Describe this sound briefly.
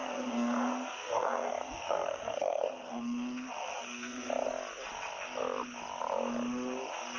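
A chorus of many narrow-mouthed frogs (อึ่ง) calling together, their short low croaks repeating and overlapping without pause over a steady high-pitched drone.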